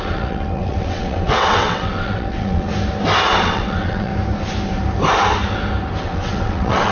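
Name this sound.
breathing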